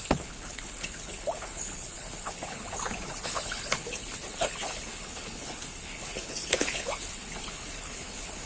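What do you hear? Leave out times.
Canoe paddle dipping into still water, with irregular splashes and drips running off the blade, several of them short plinks that rise in pitch. A steady high-pitched hiss sits behind.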